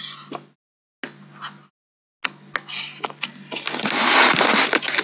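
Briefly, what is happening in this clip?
Stylus scratching across a touchscreen in short drawn strokes, with sharp taps and clicks between them.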